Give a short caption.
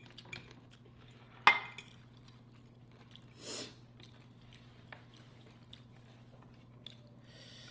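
Eating at a table.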